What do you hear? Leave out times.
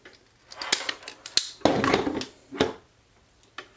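Hand tools and small wiring parts being picked up and set down on a tabletop: irregular clicks and clatters of metal and plastic, with a few louder bursts of handling noise.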